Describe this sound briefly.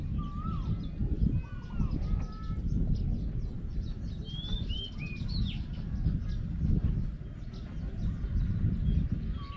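Spotted doves cooing in short repeated phrases, with other small birds chirping now and then, over a steady low rumbling noise.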